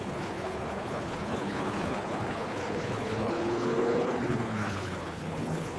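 City street traffic noise: a steady hum of vehicles, with one engine growing a little louder around the middle.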